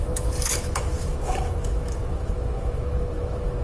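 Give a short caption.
Engine-oil dipstick handled to check the level.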